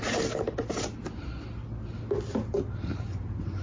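Curry powder shaken from a plastic jar onto raw goat meat in a stainless steel bowl: a soft rustling patter over the first second, then two light clicks a little past the middle.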